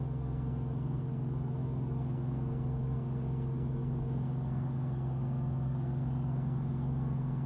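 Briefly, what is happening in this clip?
Classic Dodge Charger's engine running steadily as the car cruises down the road, heard from inside the cabin.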